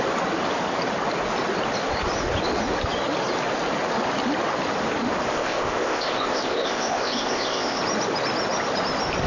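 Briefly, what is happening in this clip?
Upper Volga running fast over a riffle: a steady rushing of water.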